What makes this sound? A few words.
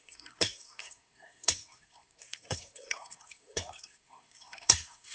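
chewing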